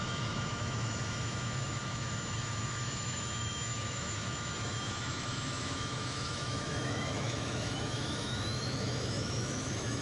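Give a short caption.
CH-46E tandem-rotor helicopter spinning up on the ground: its turboshaft engines whine, several tones rising in pitch as they accelerate.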